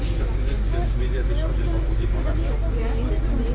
audresseles, kleiner supermarkt
mittags im kleinen supermarkt des ortes, diverse stimmen, das brummen der kühlanlage, das klingeln der kasse
fieldrecordings international:
social ambiences, topographic fieldrecordings
marktplatz, supermarkt